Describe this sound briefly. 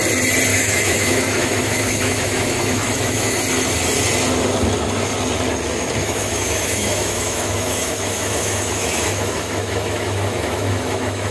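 A steady low machine hum under general building-site noise.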